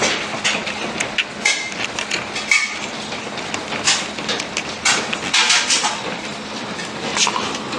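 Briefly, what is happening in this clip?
Small hailstones falling and striking hard surfaces, a scatter of irregular sharp clicks and taps, thicker in a couple of flurries, over a steady hiss of falling precipitation.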